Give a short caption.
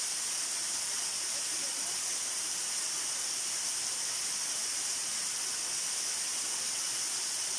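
Small waterfall splashing into a rock pool, a steady rushing hiss of falling water.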